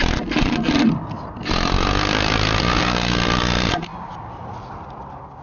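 Cordless drill boring into a wooden gatepost with a long bit: a few short bursts, then a steady run of about two seconds with a sharp knock partway through, stopping about three and a half seconds in.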